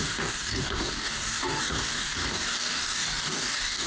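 Butter sizzling in a skillet as crumbled cornbread is stirred and broken up with a metal fork, with scattered clicks and scrapes of the fork against the pan, mostly in the first half.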